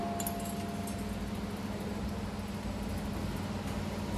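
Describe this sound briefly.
CNC 3D wire-bending machine running through its bending cycles on 7.0 mm rod.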